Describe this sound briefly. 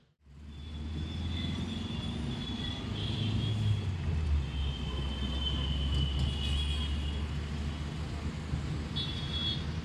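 Steady low rumble of a moving vehicle.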